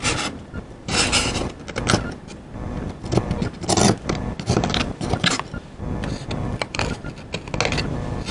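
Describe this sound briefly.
Scissors cutting thin fruit-crate wood: a string of irregular short snips, with quieter scraping between them.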